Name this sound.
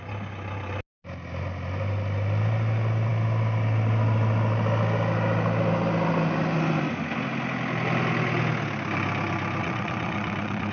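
backhoe loader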